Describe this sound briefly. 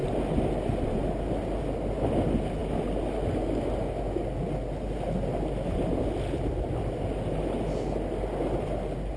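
Steady low wind rumble on the camera microphone, with sea water washing against the pebble shore.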